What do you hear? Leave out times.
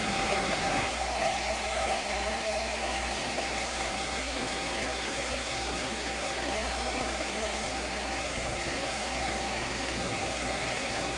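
Steady machine noise from a short-path molecular distillation plant's motors and pumps running: a continuous whirring hum with a few steady whines.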